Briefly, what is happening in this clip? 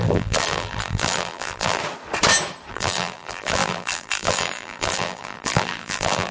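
Pistol fired in quick strings at steel plates and poppers, each hit answered by a ringing clang of steel, with a few short pauses between strings.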